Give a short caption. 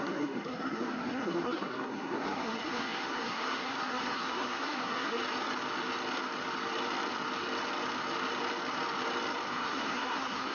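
Electric dough mixer's motor running steadily while its dough hook kneads a semolina and flour bread dough in a stainless steel bowl, a continuous even hum.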